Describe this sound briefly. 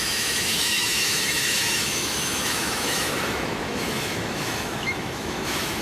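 Freight cars rolling past on the rails with a steady rumble.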